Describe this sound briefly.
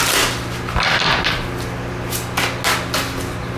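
A deck of tarot cards being shuffled by hand, with cards slapping and clicking together in irregular bursts.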